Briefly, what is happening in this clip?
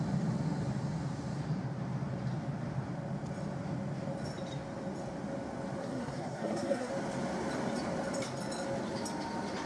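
Tram running through a tunnel with a steady low rumble.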